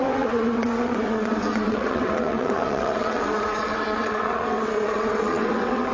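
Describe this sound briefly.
Formula 1 cars with 1.6-litre turbocharged V6 hybrid engines running past on a wet track on the formation lap, one after another, their engine notes rising and falling continuously as they go by.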